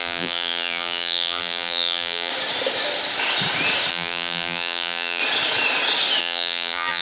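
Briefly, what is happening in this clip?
Small birds chirping and singing throughout, many short high calls over a steady outdoor background hum.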